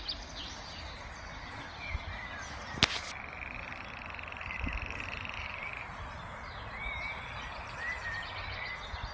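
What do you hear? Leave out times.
Frogs calling repeatedly in a chorus of short croaks and pulsed trills, with bird chirps among them.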